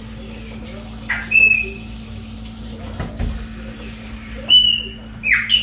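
Chopi blackbird (pássaro-preto) singing: sharp downward-sweeping calls and clear whistled notes, one phrase about a second in and another near the end, over a steady low hum.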